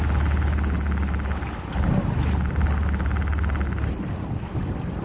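Small fishing boat's engine running slowly, a steady low hum with a fast mechanical ticking over it, which weakens after about four seconds. Wind on the microphone and sea water can be heard throughout.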